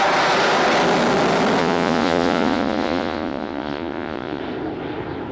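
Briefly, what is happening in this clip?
Eurofighter Typhoon's twin EJ200 turbofan jet engines in afterburner, a loud roar from a jet flying its display overhead. Its tones sweep slowly as the jet passes.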